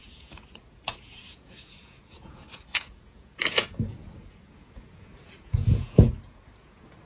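Handling noise of a compact camera and its furry windscreen: several light clicks and ticks, then a few dull thumps about five and a half seconds in, the loudest sounds.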